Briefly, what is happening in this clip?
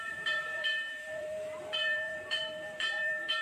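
Temple bells being rung over and over.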